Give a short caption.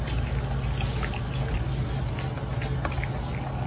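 Cats eating from a plate.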